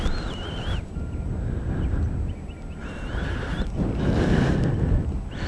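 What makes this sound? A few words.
wind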